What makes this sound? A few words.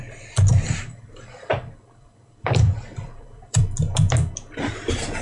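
computer keyboard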